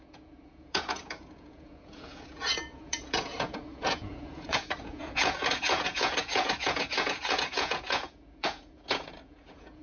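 Steel plate scraped back and forth against another steel plate in quick, rasping strokes, knocking slag off a freshly plasma-cut edge. The strokes come faster from about halfway, then stop after two last scrapes; a few light metal clicks come before them.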